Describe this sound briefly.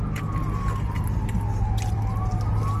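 An emergency vehicle's siren wailing.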